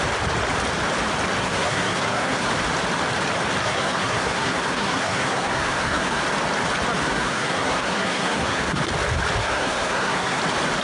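Shallow mountain river rushing steadily over rocks and rapids. A couple of brief knocks come about eight and a half seconds in.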